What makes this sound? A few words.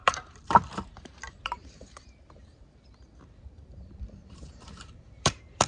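knocking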